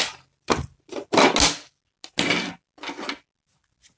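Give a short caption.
Plastic shell of a laptop power adapter being pried apart and handled.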